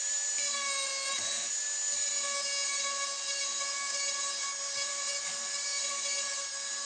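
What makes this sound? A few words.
grinder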